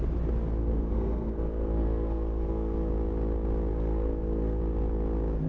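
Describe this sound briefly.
CFMoto 400NK motorcycle's 400 cc parallel-twin engine under way in traffic.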